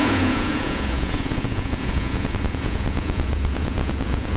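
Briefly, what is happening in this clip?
Chrysler 408 stroker small-block V8, built from a 360, running on an engine test stand through stock exhaust manifolds with no pipes.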